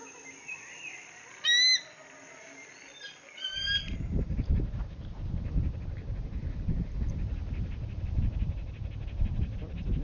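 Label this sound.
eagle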